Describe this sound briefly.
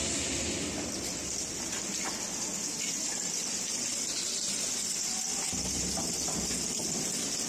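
Steady rain falling.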